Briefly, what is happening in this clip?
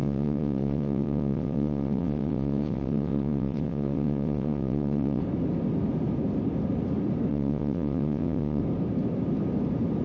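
Airbus A320-232 jet engines (IAE V2500) at takeoff power, heard inside the cabin as loud, steady engine and rushing-air noise with a few faint steady tones.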